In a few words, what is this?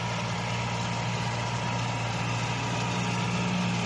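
engine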